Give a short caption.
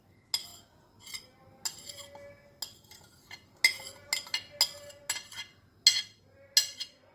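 Irregular sharp clinks and knocks of a glass bowl and dishes while cubed mango is scooped out by hand.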